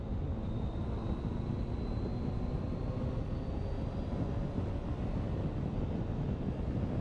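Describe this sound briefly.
Wind buffeting the microphone at riding speed, a steady low roar, over the 2013 Triumph Tiger 800's three-cylinder engine, whose faint note drifts slowly up and down in pitch.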